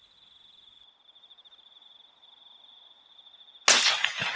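A single suppressed shot from a 6mm BR rifle about four seconds in: a sudden crack, a dull thud about half a second later, then a long ringing echo. The shot is taken at a fox, which is hit. Before it, insects trill steadily.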